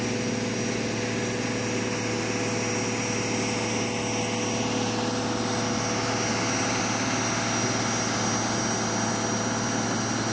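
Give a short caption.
Aust-Mech 100-foot by 14-inch Tubeveyor grain conveyor and its Cross Sweep running steadily under load, retrieving grain at about 7 tonnes a minute: an even engine-and-machinery drone with a constant low hum and a broad hiss over it.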